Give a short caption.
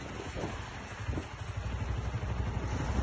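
A vehicle engine running close by.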